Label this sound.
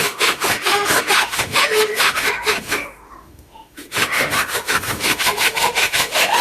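rubbing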